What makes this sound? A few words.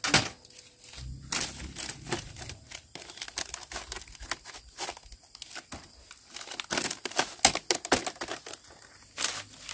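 knocking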